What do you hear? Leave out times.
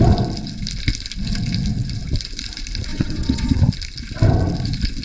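Water sloshing and rushing.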